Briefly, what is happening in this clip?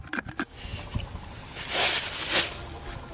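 A metal spoon clinks and scrapes against a stainless steel bowl while cooking ingredients are added.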